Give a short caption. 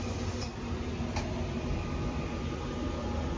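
Running noise of the Sunrise Seto sleeper train, a 285 series electric train, heard inside its toilet compartment: a steady rumble with a low hum.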